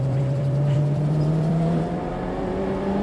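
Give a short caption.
Honda CB650R's inline-four engine under way.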